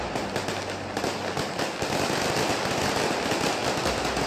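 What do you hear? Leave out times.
Fireworks display: a dense, continuous barrage of bangs and crackling, with a few high whistles falling in pitch now and then.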